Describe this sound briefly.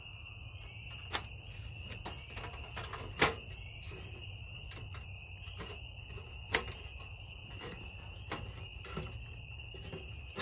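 A steady chorus of night insects, crickets trilling at one high pitch. Scattered sharp taps and clicks of thin metal stove panels being handled and fitted together cut in over it.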